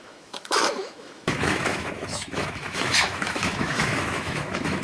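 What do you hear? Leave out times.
Two short, sharp snorts from a pug.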